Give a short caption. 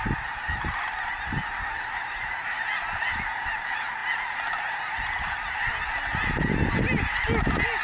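A large flock of snow geese in flight, a dense chorus of many birds honking at once without a break.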